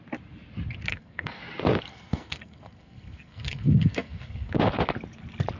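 Wet fishing net hauled by hand over a boat's gunwale: water splashing and dripping off the mesh, with irregular knocks and slaps against the hull, the loudest about one and a half and four and a half seconds in.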